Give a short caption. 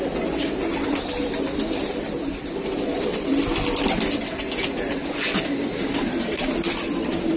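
Domestic pigeons cooing steadily, low-pitched, with a few faint clicks.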